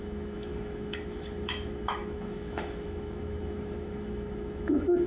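A few light clicks and taps of a table knife against a plate and soft cheese as cream cheese is sliced and laid on, over a steady faint hum. A man's voice starts humming near the end.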